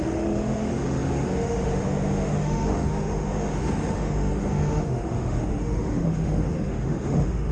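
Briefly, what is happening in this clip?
Crate-engine V8 of a dirt modified race car at racing speed, heard from inside the cockpit.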